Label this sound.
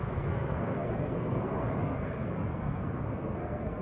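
jet airliner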